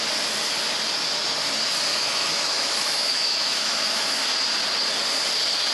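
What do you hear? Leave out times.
Jet airliner's turbofan engines running loud.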